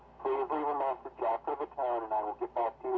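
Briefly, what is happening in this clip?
A 1960s Ansafone KH-85 answering machine running its test cycle: its outgoing-message tape plays back a recorded voice through the machine's small built-in speaker.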